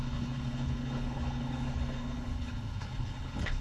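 A steady low hum, then a single sharp knock about three and a half seconds in as a settee cushion is handled in a sailboat cabin.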